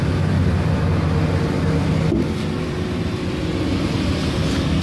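Steady low mechanical hum, like an engine or machine running, with a single sharp tap a little over two seconds in.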